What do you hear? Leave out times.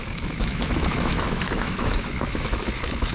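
2021 Giant Reign Advanced Pro 29 full-suspension mountain bike rolling down a dirt, rock and root trail: tyres crunching over the ground, with many small knocks and rattles from the bike as it hits rocks and roots, heard close up from a chest-mounted camera.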